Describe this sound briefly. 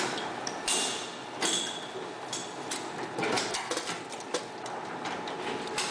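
Automatic walnut cake forming and baking machine running: a steady machine noise with repeated sharp metal clanks and knocks at uneven intervals as its moulds move through the cycle.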